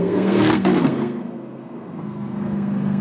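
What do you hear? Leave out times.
Audi R8 with a loud aftermarket exhaust revving and accelerating, its engine note rising and falling through several pulls.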